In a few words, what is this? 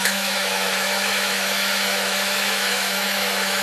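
toy robot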